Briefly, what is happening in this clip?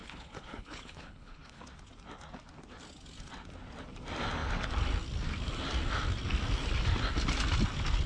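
Mountain bike riding down a dirt trail, heard from the rider's camera: tyres rolling over dirt with scattered knocks and rattles from the bike.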